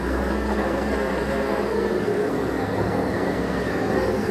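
Hand-held gas torch burning steadily with a constant rushing noise while heating a heat-shrink sleeve on a power cable joint.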